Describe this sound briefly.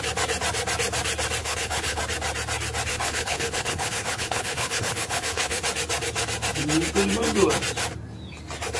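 Sandpaper rubbed rapidly back and forth by hand over a small pine block.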